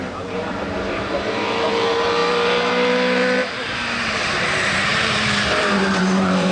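Opel Kadett C City race car's eight-valve four-cylinder engine accelerating hard uphill, revs climbing. The note breaks off sharply about three and a half seconds in, then climbs again as the car comes close, with rising road and tyre noise.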